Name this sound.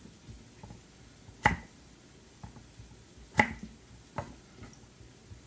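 knife chopping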